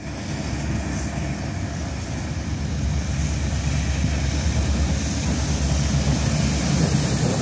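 Excursion train led by Southern Railway 4501, a 2-8-2 steam locomotive, approaching and drawing alongside. A steady rumble grows gradually louder as it nears.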